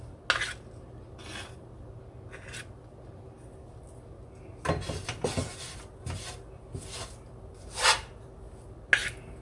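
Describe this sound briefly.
Wooden spatula scraping and knocking as thick halaya is worked onto a banana-leaf-lined plate and scraped from the pan.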